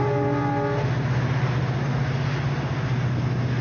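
Wagons of a loaded freight train rolling past with a steady low rumble and rattle. A train horn sounds and stops about a second in.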